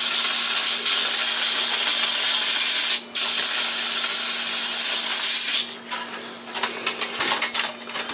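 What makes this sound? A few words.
aerosol spray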